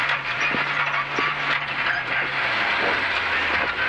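Renault Clio Rally5's turbocharged three-cylinder engine heard from inside the cabin, its note steady and then dropping about two-thirds of the way through as the car brakes for a corner, over road noise with scattered knocks and rattles.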